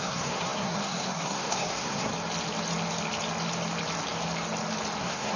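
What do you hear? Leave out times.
Tap water running steadily and splashing onto a rubber suction-cup bath mat, with a steady low hum under the hiss of the water.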